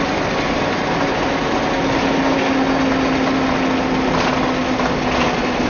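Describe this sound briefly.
Karosa C934 bus's Renault MIHR diesel engine running steadily as the bus drives, heard from inside the passenger cabin.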